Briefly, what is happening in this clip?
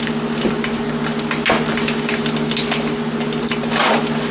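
Hot oil popping and crackling in a skillet around ears of corn on the cob as they fry: scattered small pops.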